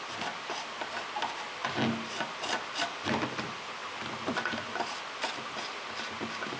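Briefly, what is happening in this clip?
Stainless steel thermos mug and its screw cap being handled and the cap screwed on.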